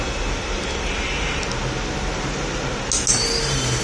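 Steady low hum with two sharp clicks a fraction of a second apart about three seconds in.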